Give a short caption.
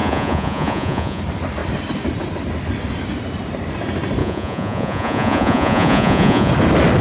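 Diesel freight train approaching and passing.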